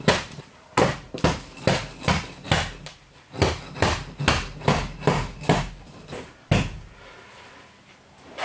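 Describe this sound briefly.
A piece of wood used as a mallet, knocking a tight-cut foam insulation board into place for a pressure fit.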